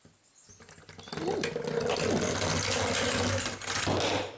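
Small weight-driven wooden model car rolling and rattling across a fibreboard bench top on its wooden wheels, its string unwinding from the axle as the weight falls. The rattle starts about a second in and stops shortly before the end.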